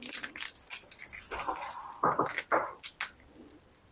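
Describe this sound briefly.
Plastic sachet of ready-made hot pot seasoning paste crinkling and crackling in the hands as it is squeezed and emptied into a steel pot.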